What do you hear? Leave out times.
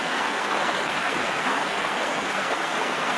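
Small spring creek running steadily: an even, unbroken rush of flowing water.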